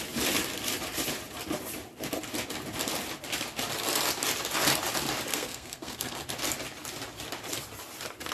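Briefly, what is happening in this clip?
Brown kraft packing paper crinkling and rustling as it is handled: a dense, irregular run of crackles.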